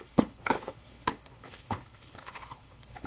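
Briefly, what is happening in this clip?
Card-box packaging being handled on a table: wrapping crinkling and tearing in a few short stretches, with scattered light knocks and clacks as boxes are moved and set down.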